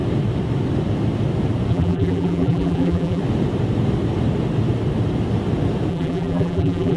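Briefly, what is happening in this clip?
Steady rushing roar of jet aircraft in flight, airflow and engine noise with no change in pitch or level.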